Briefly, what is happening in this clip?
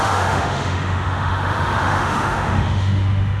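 Motor vehicles running and passing on a road.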